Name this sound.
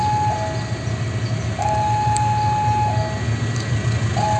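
train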